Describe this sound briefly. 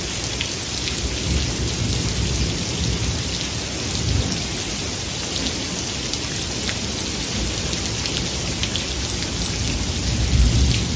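Steady rain falling.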